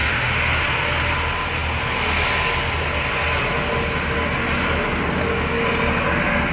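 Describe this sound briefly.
Shallow pond water sloshing and trickling as a person wades and works with their hands in it, a steady watery wash.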